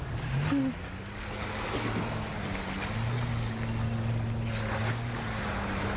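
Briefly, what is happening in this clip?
A motor engine running steadily, its pitch dipping and rising again a couple of times, over a hiss of surf and wind.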